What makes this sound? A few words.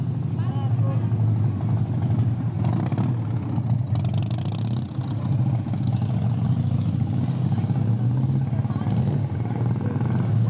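motorcycle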